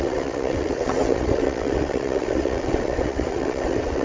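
Steady road and engine noise of a car being driven, heard from inside the cabin.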